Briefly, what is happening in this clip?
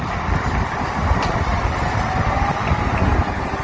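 Diesel engine and hydraulics of an Atlas material handler running steadily as it works a clamshell grab.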